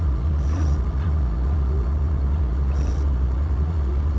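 The sailing clipper's inboard engine running steadily under way, a continuous low drone, with two short hisses over it.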